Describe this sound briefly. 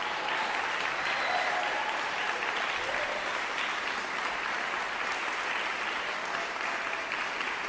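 Audience applauding.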